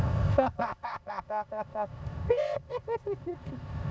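Kawasaki Z900 inline-four engine running steadily at low speed, with the wash of floodwater around the wheels. About half a second in, a voice starts a quick run of about a dozen short high-pitched cries, which ends about three and a half seconds in.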